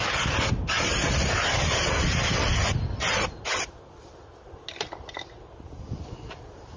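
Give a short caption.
Aerosol brake cleaner spraying onto a bare rear wheel hub. A short burst comes first.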